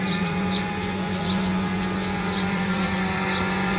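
Large multirotor drone hovering, a steady propeller hum on one low pitch with many overtones. Faint short high chirps come and go over it.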